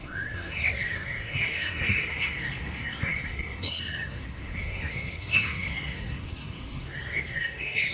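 Several songbirds singing and calling at once: many short chirps and whistled notes, some sliding up or down in pitch, overlapping throughout, over faint low background noise.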